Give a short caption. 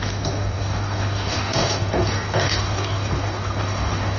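Wire-mesh skimmer scooping boiled watermelon rind cubes out of a steel pot, with a few light clinks against the pot.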